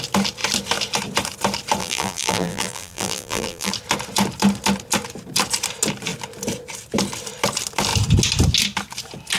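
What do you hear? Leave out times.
Mini ratchet clicking as a bolt is backed out under the intake.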